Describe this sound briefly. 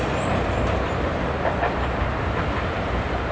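JR Shikoku 2700 series three-car diesel multiple unit running past, with a low diesel engine rumble and scattered clicks of wheels over rail joints, slowly fading.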